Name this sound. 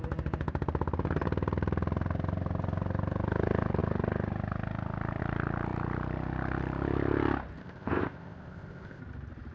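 ATV engine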